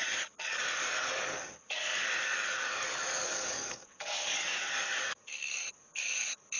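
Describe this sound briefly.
Gouge cutting into the inside of a spinning ash bowl on a wood lathe, hollowing it down toward the wall thickness.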